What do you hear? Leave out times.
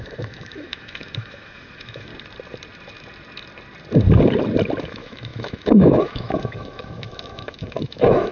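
Muffled underwater sound heard through a GoPro dive housing: about six short bursts of water gurgling and swishing, some dropping in pitch, against a quiet background.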